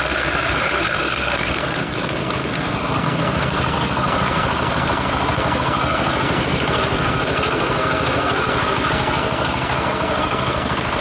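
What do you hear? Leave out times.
Single-cylinder horizontal diesel engine running steadily, driving a flat-die pellet mill through a V-belt.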